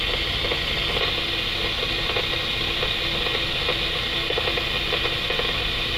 hosingen, centre d'intervention, signals and alarm sounds - hosingen, centre dintervention, radio communication
Here a short example of radio communication, a technique that is nowadays not so often in use anymore in the daily praxis of the operational briefings.
Hosingen, Einsatzzentrum, Funkverbindung
Hier ein kurzes Beispiel einer Funkverbindung, eine Technik, die heutzutage im täglichen Leben der Einsatzbesprechungen nicht mehr so oft genutzt wird.
Hosingen, centre d'intervention, communication radio
Maintenant un petit exemple de communication radio, une technique qui n’est plus aussi utilisée aujourd’hui dans la pratique des relations opérationnelles.